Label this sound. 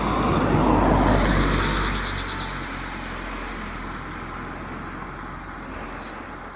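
vehicle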